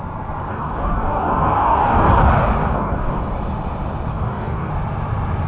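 A vehicle passing by on the street: its noise swells to a peak about halfway through and then fades away.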